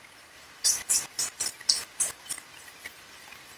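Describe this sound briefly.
A person chewing a mouthful of food close to the microphone.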